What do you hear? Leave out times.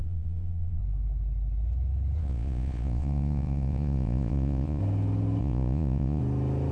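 A 1969 Chevrolet Impala engine through a 3-inch dual exhaust with Summit Racing mufflers, heard inside the cabin under full-throttle acceleration.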